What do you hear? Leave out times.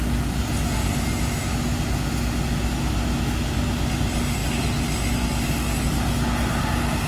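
Crane diesel engines running steadily while the cranes hold a steel bridge girder aloft: a constant low rumble with a steady hum.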